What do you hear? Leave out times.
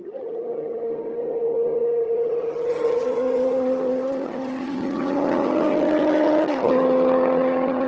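Racing engines at full throttle pulling away down a straight. The pitch climbs steadily.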